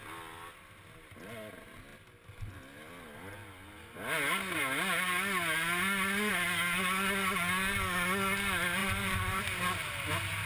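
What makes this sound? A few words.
dirt bike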